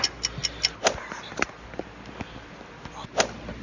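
Handling noise from a phone being fitted onto a tripod: sharp clicks and knocks, several in quick succession at the start, a few single ones after, and a louder knock near the end.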